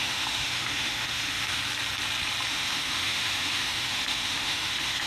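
Bone-in, skin-on chicken thighs frying skin-side down in a hot stainless steel skillet: a steady sizzle with scattered small crackles.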